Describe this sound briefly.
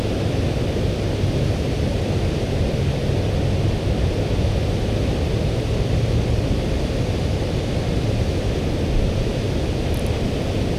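Steady rushing noise of river current running over rapids, an even hiss over a low rumble.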